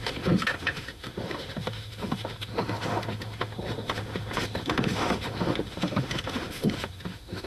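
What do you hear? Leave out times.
Plastic clicks and light knocks as the engine-bay fuse box housing of a Toyota Tundra is worked into place by hand.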